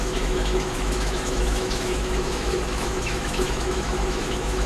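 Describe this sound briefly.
Water running and splashing steadily into a partly drained aquarium, over the steady hum of an electric pump, with a few light knocks of hose handling.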